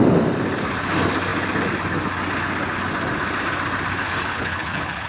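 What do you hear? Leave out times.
Light single-engine propeller aircraft taxiing: its piston engine runs steadily at low power.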